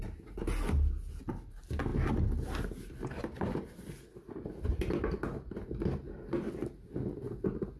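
Cardboard packaging being handled: an inner box sliding out of its sleeve and being turned over, with irregular rustling, scraping and a few light taps.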